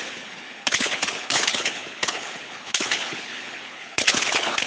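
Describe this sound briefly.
Gunfire: many sharp shots, singly and in quick runs, irregularly spaced through the whole stretch, each trailing an echo.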